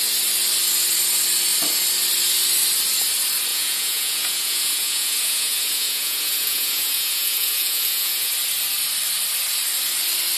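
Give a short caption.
Steady, loud hiss of steam jetting from the spray gun of an electric steam wash machine.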